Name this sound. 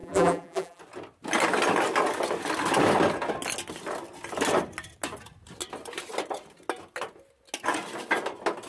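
aluminium cans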